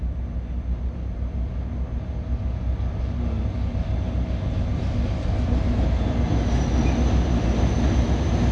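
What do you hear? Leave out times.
Freight train led by two diesel locomotives coming on and crossing a railroad bridge.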